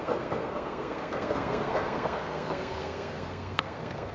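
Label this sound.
vehicle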